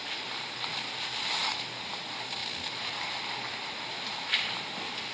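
Steady hiss of quiet room noise in a church sanctuary, with a brief faint click about four and a half seconds in.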